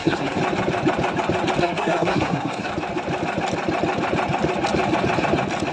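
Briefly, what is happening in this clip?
Small boat engine running steadily at a constant speed, with a rapid, even beat of firing pulses.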